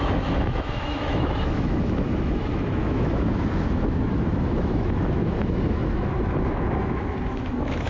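Wind rushing over the microphone of a camera on an electric bike riding along at speed, a steady, heavy noise, with a few sharp clicks near the end.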